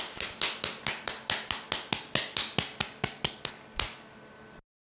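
Rapid, evenly spaced clicks, about four or five a second, ending with one louder click about four seconds in.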